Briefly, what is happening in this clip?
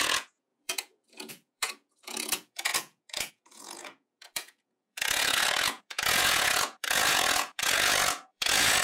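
Small magnetic balls clicking and snapping together as strips of them are handled and pressed into place, in sharp separate clicks.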